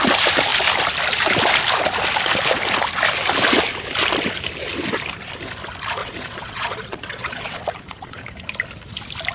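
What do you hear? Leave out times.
Shallow water splashing and sloshing as bare hands grab at a fish and legs wade through it, in irregular strokes.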